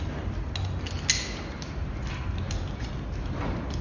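Metal rope access hardware (carabiners and devices on slings) clicking and clinking as it is handled and moved along. There are a few light ticks and one sharp click about a second in, which is the loudest sound.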